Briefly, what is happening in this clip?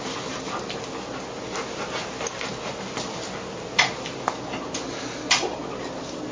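A large dog panting as it moves about, with scattered short clicks and clinks throughout.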